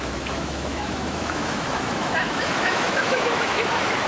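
Small waves breaking and washing up onto a sandy beach: a steady surf wash.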